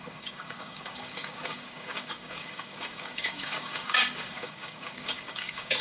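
Forks clinking and scraping on dinner plates in a few scattered short clicks, the loudest about four seconds in.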